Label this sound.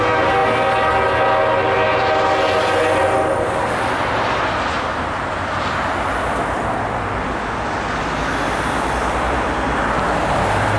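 diesel locomotive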